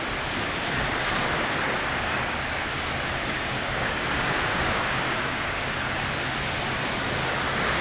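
Small waves washing onto a beach, heard as a loud, even rushing noise with no clear rise and fall.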